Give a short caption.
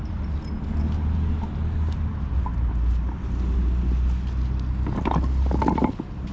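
Outdoor street ambience.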